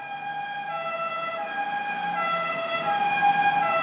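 Two-tone emergency vehicle siren alternating between a high and a low pitch roughly every three-quarters of a second, cutting in suddenly and growing louder.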